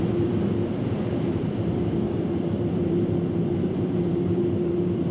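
Automatic car wash equipment running, a loud steady drone with a constant low hum, heard from inside the car.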